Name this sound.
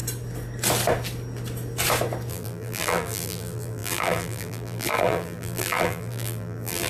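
knife chopping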